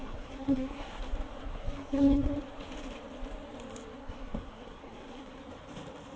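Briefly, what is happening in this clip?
Honey bees buzzing around an opened log hive during the honey harvest, with louder passes as single bees fly close. Scattered clicks and knocks come from handling the comb.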